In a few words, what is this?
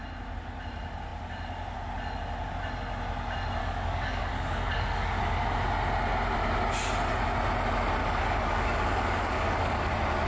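train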